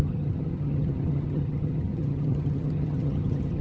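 Jet airliner cabin noise heard from a window seat in flight: a steady low rumble of engines and airflow with a thin steady hum over it. The sound changes abruptly just before the end.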